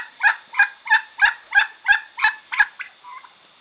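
Poultry calling in an evenly spaced series of short, loud calls, about three a second, that stops about three seconds in.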